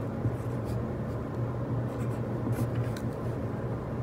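Ballpoint pen writing on lined notebook paper: a run of short, faint, irregular scratching strokes as the characters are formed.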